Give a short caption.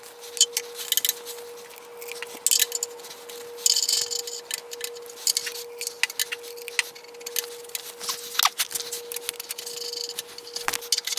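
Metal parts of a Bridgeport milling machine's knee crank being wiped with a cloth and fitted by hand: scattered light clicks and rubbing.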